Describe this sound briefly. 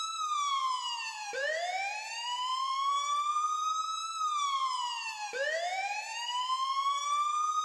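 Siren wailing in a steady cycle.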